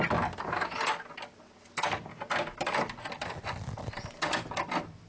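Brass ring handle and latch on a carved wooden door worked by hand: a string of metal clicks and rattles, loudest at the start.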